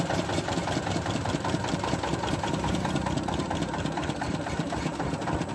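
An engine running steadily close by, with a rapid, even beat.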